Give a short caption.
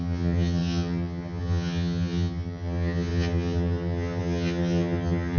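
Low, steady hum of a motor vehicle's engine on the road.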